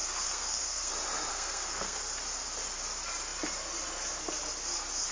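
Steady high-pitched buzz of an insect chorus, with a few faint taps about one and a half, three, and four seconds in.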